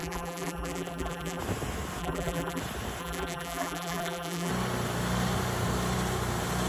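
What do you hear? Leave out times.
Wood-Mizer LT40 portable sawmill's engine running steadily, with wind noise on the microphone.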